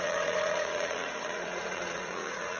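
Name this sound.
reciprocating saw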